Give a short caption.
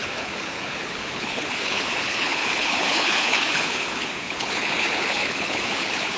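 Small sea waves lapping and washing over a pebble shore.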